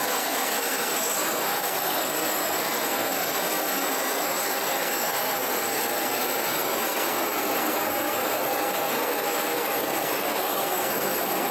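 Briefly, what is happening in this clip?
Jet aircraft turbines running: a steady rush of noise with a thin, constant high-pitched whine over it.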